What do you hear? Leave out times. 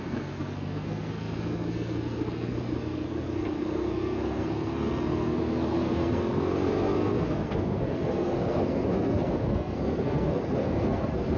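BMW R 1150 RS boxer-twin engine running under way.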